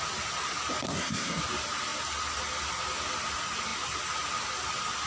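Steady whir of an electric fan. One sharp knock comes about a second in, followed by a couple of softer taps.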